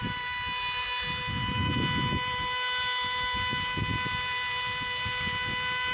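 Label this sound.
model airplane engine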